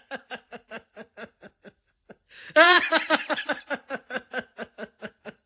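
A person laughing in two long fits of rapid 'ha-ha-ha' pulses, about six a second, each fading out; the second fit starts loudly about two and a half seconds in.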